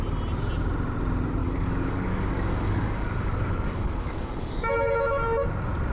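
Steady wind and engine noise from a KTM Duke 390 single-cylinder motorcycle riding at road speed. A vehicle horn sounds once for about a second near the end.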